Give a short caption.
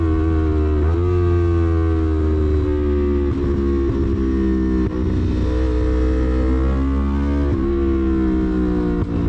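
Yamaha MT-03's parallel-twin engine through an SC-Project full exhaust, loud, accelerating through the gears.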